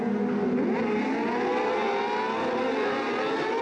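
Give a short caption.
A pack of Formula 500 speedway cars racing on a dirt oval, engines running at high revs, the pitch rising and falling as they power down the straights and lift for the turns.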